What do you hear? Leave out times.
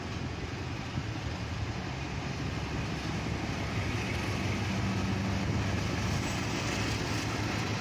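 Diesel-electric locomotive pulling out with a passenger train, its engine running loudest as it passes close by. The passenger coaches follow.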